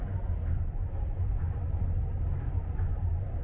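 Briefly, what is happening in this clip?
Steady low rumble of a Tokyo Monorail train running at speed on its rubber tyres along the concrete guideway, heard from inside the passenger car.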